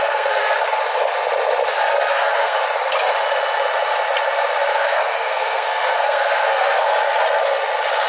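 JCB 3DX backhoe loader's diesel engine running under hydraulic load as the backhoe arm digs and lifts a bucket of soil, with a sharp knock about three seconds in and a few lighter clatters later.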